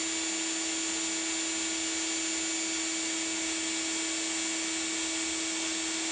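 Steady, loud whirring rush of air with a constant hum, like a motor-driven blower, running while the traction engine's fire is kept going.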